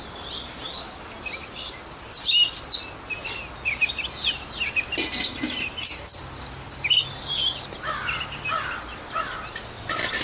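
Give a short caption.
Small songbirds chirping and singing, with many short, high calls that slide up and down in quick succession.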